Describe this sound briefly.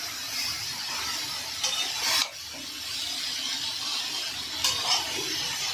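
Metal spatula stirring and scraping chopped sponge gourd in a metal kadai, knocking against the pan at irregular intervals, over a light sizzle of onions and turmeric frying in oil.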